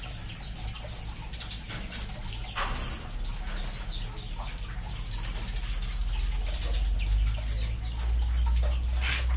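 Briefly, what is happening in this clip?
A flock of small aviary birds chirping constantly, many short high chirps overlapping, with a few brief soft thumps scattered through and a low steady hum underneath.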